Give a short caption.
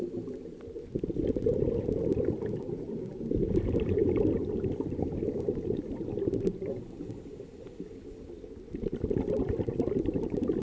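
Underwater breathing of a scuba diver: exhaled bubbles rushing from the regulator, heard through the water. They come in long loud stretches separated by quieter pauses, about four breaths in all.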